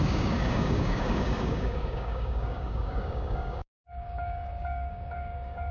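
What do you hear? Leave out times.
Container freight train wagons rolling past close by. After an edit, a level-crossing alarm sounds a steady tone.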